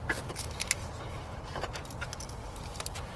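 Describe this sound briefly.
Scattered small clicks and scrapes of a knife blade working at an old rubber radiator hose and of hands shifting wiring around it, over a low steady background hum.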